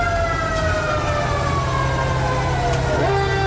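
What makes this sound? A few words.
siren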